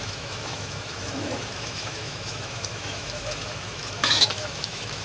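Cassava leaves in coconut milk sizzling and simmering in a stainless steel wok as a metal spatula stirs them. About four seconds in comes a brief, louder sound of a metal utensil against the wok.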